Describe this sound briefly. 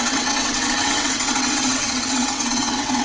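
Turbospoke bicycle exhaust on a moving bicycle: its plastic sound cards flap against the turning spokes in a rapid, steady buzzing rattle. The sound slowly fades as the bicycle rides away.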